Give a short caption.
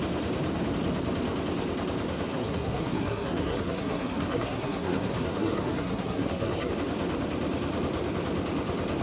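An engine running steadily at an even level, with a low hum and a rapid, even knocking rattle.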